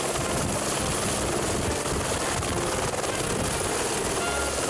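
Tour helicopter running steadily, a dense, loud rotor and engine noise.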